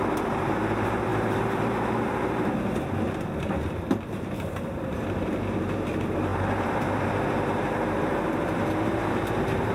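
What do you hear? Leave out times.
Fire engine's engine heard from inside the cab, pulling along the road.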